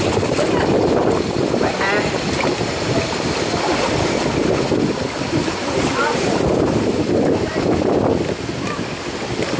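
Swimming-pool water splashing and churning close by, a steady rushing noise that swells and fades, with faint voices in the background.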